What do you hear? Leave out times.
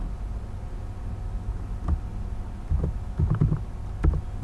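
Slow, scattered keystrokes on a computer keyboard.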